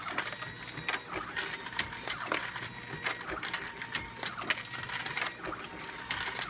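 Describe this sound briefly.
AmmoBot MK1 motor drive cycling a progressive reloading press that loads 9mm Luger at almost 1700 rounds an hour: a continuous mechanical clatter of rapid clicks and metallic clinks of brass cases and cartridges.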